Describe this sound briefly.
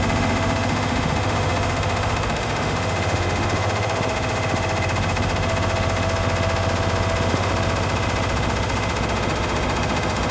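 Brother multi-needle embroidery machine stitching at speed: a rapid, steady mechanical rattle of the needle bar punching through the fabric, over a steady motor hum.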